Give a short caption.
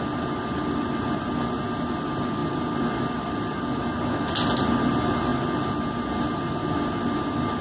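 Steady electrical hum and room noise with a faint constant high tone.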